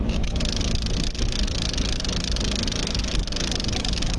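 A boat's engine running steadily under a loud, even hiss, the hiss coming up about a third of a second in.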